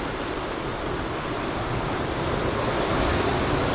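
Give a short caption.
Crashing surf: a steady, even rush of breaking waves.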